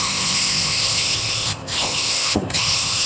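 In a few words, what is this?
spray can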